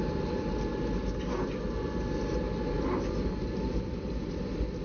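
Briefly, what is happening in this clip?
Airbus A320neo cabin noise while taxiing: a loud, steady low rumble with a thin, steady whine held above it.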